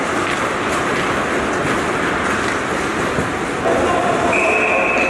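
Ice hockey game on the rink: skates scraping and carving on the ice with a few knocks from sticks and puck, then a shout about three and a half seconds in. Near the end a referee's whistle blows one long, steady, high note to stop play.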